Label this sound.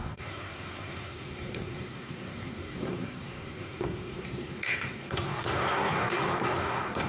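cooking pot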